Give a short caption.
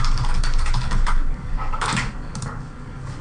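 Computer keyboard being typed on in irregular bursts of clicks, with pauses between.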